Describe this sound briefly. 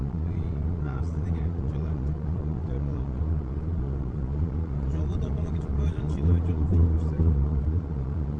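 Steady low road and tyre rumble heard from inside a car's cabin cruising at highway speed.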